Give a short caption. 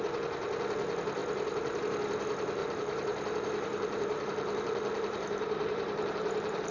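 Precision Matthews PM-727 milling machine running a roughing end mill through a metal part, a steady machining hum and cutting noise.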